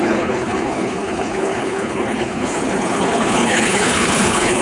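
Steady rumble of passing vehicles, with a low hum of several held tones and no sudden events.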